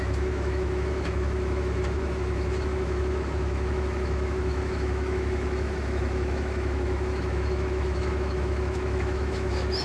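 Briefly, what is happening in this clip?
IMT 539 tractor's three-cylinder diesel engine running steadily, heard from inside the cab.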